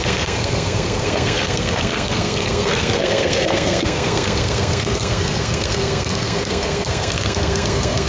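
Wood campfire of thick logs over charcoal crackling, with scattered small pops and a louder spell of crackling around three seconds in.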